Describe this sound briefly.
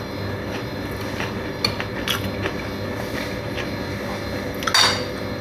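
A fork clinking and scraping against a plate while noodles are twirled up, a handful of sharp clinks scattered through.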